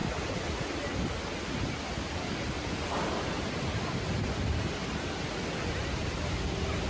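Steady, even hiss of city street ambience, with a brief faint sound about two and a half seconds in.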